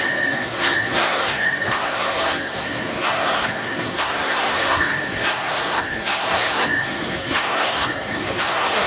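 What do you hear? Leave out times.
Numatic tub vacuum cleaner running with a steady motor whine and rush of air as its nozzle is pressed and dragged over a cloth filter to suck out the dust. The airflow keeps briefly changing as the nozzle seals against the cloth and lifts off.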